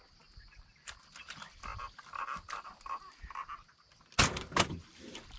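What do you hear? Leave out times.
Irregular small knocks and clicks of hands and a fishing line working against a wooden boat.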